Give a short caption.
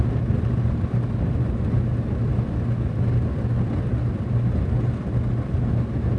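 Miller packaged air conditioner running, heard through a duct register: a steady rush of moving air over a constant low hum from the unit's motors.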